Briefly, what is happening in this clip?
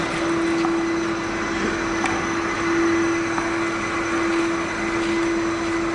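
Stainless-steel industrial drum vacuum cleaner running steadily: a constant motor hum over rushing air, with a few faint ticks.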